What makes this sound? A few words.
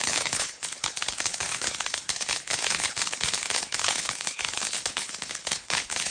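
fireworks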